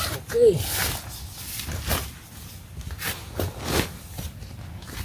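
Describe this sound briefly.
A zipper pulled in short, irregular rasps, with nylon tent fabric and a bag rustling as gear is handled.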